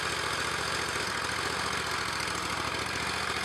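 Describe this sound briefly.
25-horsepower Briggs & Stratton engine on a single-axle tractor, running steadily at a constant speed while it drives the machine's hydraulic pump.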